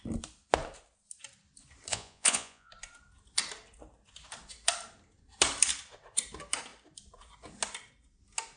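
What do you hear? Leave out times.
Irregular light clicks and knocks of a circuit board and front panel fitted with toggle switches being handled, lifted and set down on a cutting mat while an elastic band is stretched around it.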